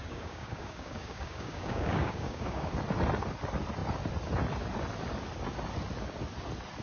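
Rumbling rush of wind buffeting a phone microphone held out of a moving car's window, mixed with the hiss and splash of floodwater thrown up by the tyres. It swells several times.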